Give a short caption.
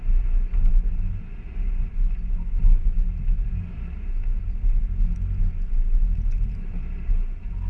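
Off-road vehicle's engine rumbling low as the vehicle crawls up a rocky trail, picked up by a camera mounted on the hood.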